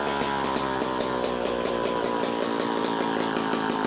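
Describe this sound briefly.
Small air-cooled single-cylinder bike engine running steadily on the bench at a speed held by its flyweight governor, warming up toward operating temperature.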